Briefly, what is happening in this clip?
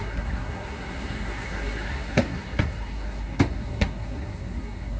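A train moving slowly over the track, with a steady low rumble and a high whine.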